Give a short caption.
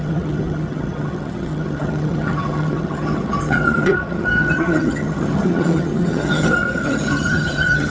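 SEPTA Kawasaki light-rail trolley coming out of a tunnel portal and rounding a tight curve.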